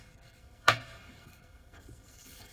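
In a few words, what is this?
hand file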